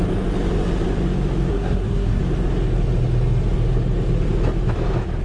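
Kubota RTV-X1100C utility vehicle's three-cylinder diesel engine running steadily at a set PTO throttle while it drives the front-mounted sweeper. The engine note eases slightly near the end.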